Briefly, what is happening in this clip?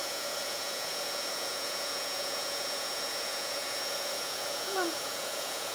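Craft heat gun blowing steadily, melting clear embossing powder onto a small starfish.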